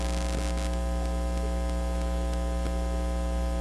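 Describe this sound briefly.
Steady low-level electrical mains hum with a buzzy stack of overtones, unchanging throughout.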